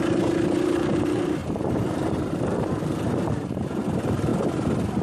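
Small motorcycle engine running steadily while riding a bumpy dirt track; its steady note drops away about one and a half seconds in, leaving a rough, noisy rumble.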